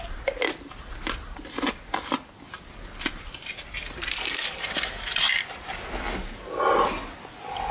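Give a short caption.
Small handling noises: a dozen or so short crinkles, clicks and rustles, spread out with quiet gaps between them.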